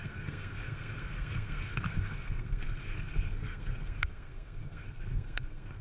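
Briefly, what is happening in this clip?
Downhill mountain bike descending a rocky dirt trail: a steady rumble of tyres over dirt and stones with wind on the camera microphone, broken by a few sharp knocks as the bike hits rocks.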